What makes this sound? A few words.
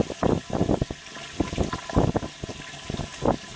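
water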